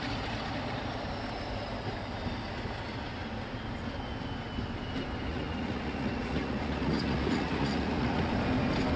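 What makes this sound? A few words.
diesel locomotive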